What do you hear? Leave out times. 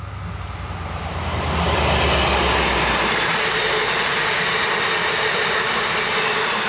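V/Line N class diesel-electric locomotive hauling passenger carriages, its engine a low drone that grows louder as it approaches.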